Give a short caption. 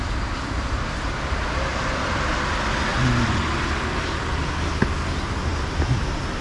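Road traffic: cars driving along the road, a steady noise with a low rumble and a few faint ticks.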